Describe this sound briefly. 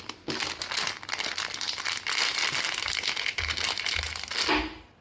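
Thin clear plastic packaging bag crinkling and crackling as fingers handle it and work it open.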